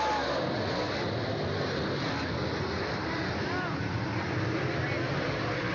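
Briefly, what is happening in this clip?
A field of dirt late model race cars running on the track, their V8 engines making a loud, steady mass of engine noise with rising and falling pitch as cars pass.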